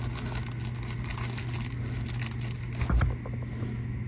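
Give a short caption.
Clear plastic parts bag from a carburetor rebuild kit crinkling faintly as it is handled.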